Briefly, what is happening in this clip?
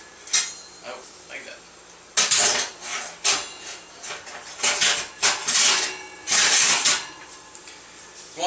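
Kitchenware clattering and knocking as things are moved around inside a kitchen cabinet: a run of sharp knocks and rattles in clusters, with short quiet pauses between.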